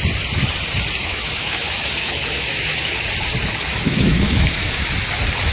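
Wind buffeting the microphone in irregular low gusts over a steady outdoor hiss, with the strongest gust about four seconds in.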